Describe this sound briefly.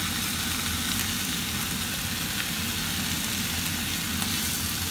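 Chicken drumsticks and thighs sizzling as they sear in a nonstick frying pan.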